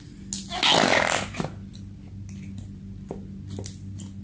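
Clear slime squelching and crackling as fingers press it down into its clear jar, with one louder wet squelch about half a second in and a few small clicks around it.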